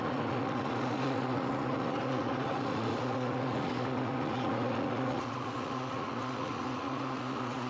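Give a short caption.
Steady drone of running machinery.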